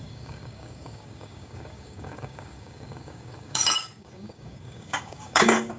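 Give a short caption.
Metal ladle scraping and clinking in an aluminium cooking pot of simmering fish broth over a steady low hum.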